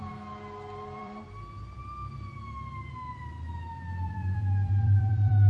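Emergency vehicle siren wailing: one long tone that rises briefly, then slides slowly down in pitch, with a low rumble swelling in the second half.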